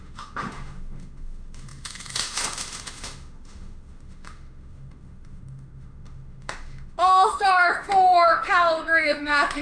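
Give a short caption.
Hockey card packs being torn open, with wrapper crinkling and cards clicking and shuffling.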